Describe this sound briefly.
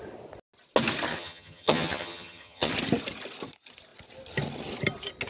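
Axe blows on dry dead wood.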